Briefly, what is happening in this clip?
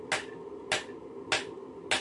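Hand hammer striking a red-hot railroad spike on an anvil while forging a knife blade.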